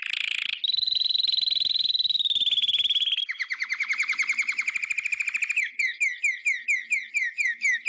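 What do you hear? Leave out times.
Red-factor canary singing loudly: long held whistles alternating with rapid rolling trills of evenly spaced notes.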